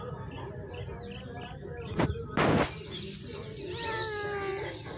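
Two sharp knocks a little over two seconds in, the second a bit longer, then near the end a drawn-out animal call falling slightly in pitch, over faint bird chirps.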